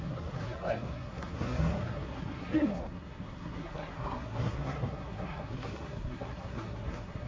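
Steady low rumble of a wheeled dog cart rolling along a dirt trail behind a running sled dog team, with a voice saying "wow" about two and a half seconds in.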